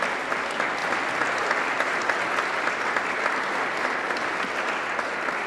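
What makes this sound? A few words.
applause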